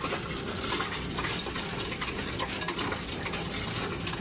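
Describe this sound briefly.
Coinstar coin-counting machine taking in a tray of loose coins: a dense, continuous clatter of coins sliding into the slot and tumbling through the machine, over the steady running of its motor.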